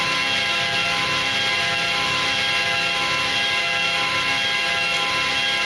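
Steady hum of several constant high tones over an even hiss, unchanging throughout, with no distinct bird calls.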